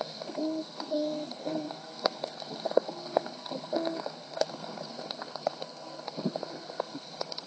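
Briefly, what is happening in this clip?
Underwater sound picked up by a GoPro in its housing inside a submerged crab trap: a steady watery hiss with frequent scattered clicks and crackles, short low blips, and a faint steady high tone.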